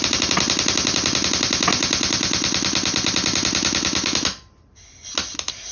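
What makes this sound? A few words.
power hammer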